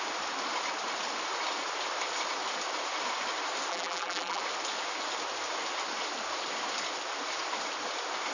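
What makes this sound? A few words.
rain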